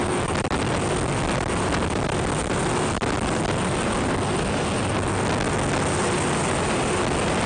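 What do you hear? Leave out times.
Boat engine running steadily under way, with wind rushing across the microphone.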